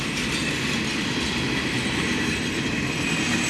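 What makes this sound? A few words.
train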